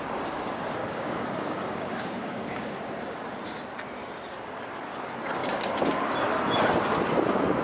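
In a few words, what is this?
tram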